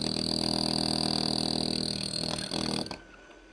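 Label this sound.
power tool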